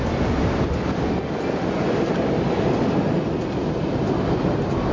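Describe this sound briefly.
Steady, loud rumble and rush of a car ferry under way at sea: engine drone, sea noise and wind on the open deck.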